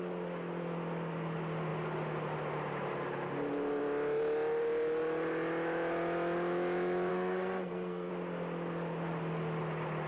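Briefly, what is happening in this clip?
Race truck's engine heard from inside the cab while it laps a short oval.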